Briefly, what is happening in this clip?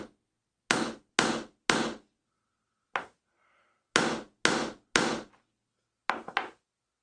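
A hammer striking a wooden block held against a scored quarter-inch mirror.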